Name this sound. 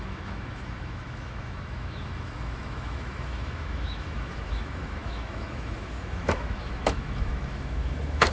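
car door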